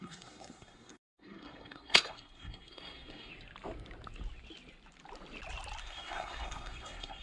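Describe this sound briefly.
Small waves lapping and trickling against a rocky shoreline, with scattered faint ticks.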